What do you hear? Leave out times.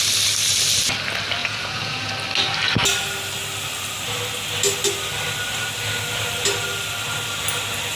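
Bread gulab jamun balls deep-frying in ghee in a metal kadhai on a low flame, giving a steady sizzle.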